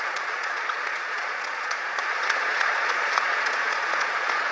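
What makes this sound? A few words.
applause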